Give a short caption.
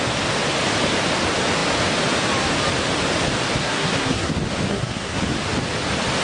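Waterfall: water cascading over rock into a pool, a steady, even rush of falling and splashing water.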